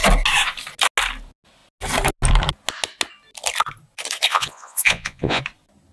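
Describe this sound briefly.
Large kitchen knife chopping roasted walnuts on a wooden cutting board: quick crunchy chops with the blade knocking on the board. There is a dense run of chops, a short pause.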